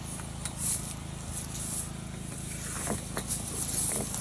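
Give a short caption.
Portable generator engine running steadily with a low hum.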